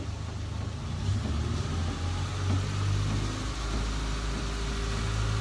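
Steady low mechanical hum, thickening a little from about a second in.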